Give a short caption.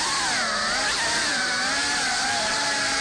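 Whine of a GEPRC CineLog35 cinewhoop's four brushless motors and ducted propellers, the pitch rising and falling continuously with throttle.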